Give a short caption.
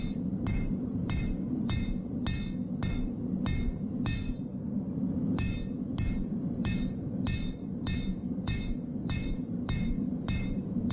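Hand hammer forging a red-hot steel bolo knife blade on an anvil.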